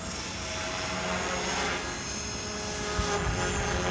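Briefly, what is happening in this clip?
Electric RC helicopter (Align T-Rex 500 ESP) in flight: steady rotor and motor whine.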